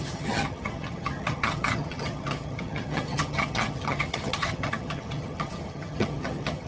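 Plastic dye brush clicking and scraping against a plastic tray as hair dye is stirred, in quick irregular taps, over a faint low steady hum.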